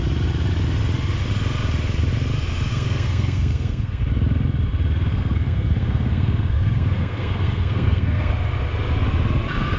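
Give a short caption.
Adventure motorcycle engine running steadily while riding along, with a continuous low rumble.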